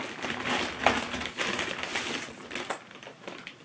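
Thin plastic carrier bag rustling and crinkling as a hand rummages inside it and pulls an item out. The rustle dies down about three seconds in.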